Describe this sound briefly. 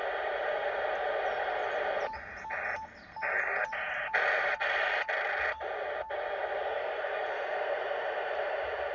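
Yaesu FT-857 transceiver's speaker playing a single-sideband voice signal on the 20-metre band, thin and narrow-sounding over steady hiss.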